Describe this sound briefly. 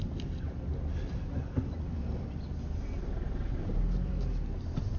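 Engine and road rumble heard from on board a vehicle moving slowly along a street, a steady deep drone with a few faint ticks and rattles.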